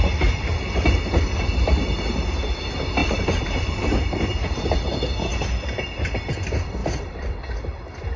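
Loaded JR Freight container flatcars rolling past on the rails: a steady low rumble with wheels clicking over the rail joints. It grows somewhat quieter near the end as the last wagon goes by.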